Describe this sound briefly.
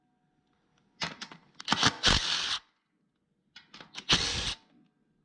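DeWalt cordless driver spinning out the side-cover bolts of a 459cc Predator engine. It runs in about five short bursts, one bolt at a time, with small clicks between them.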